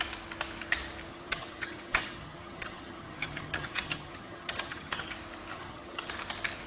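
Computer keyboard keys clicking as a command is typed, irregular keystrokes in quick runs with short pauses. A faint steady hum lies underneath.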